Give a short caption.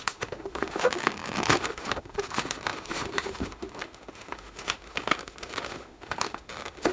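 Clear plastic blister packaging being handled and pulled open.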